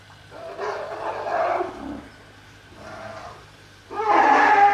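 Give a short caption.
African elephants calling at a waterhole.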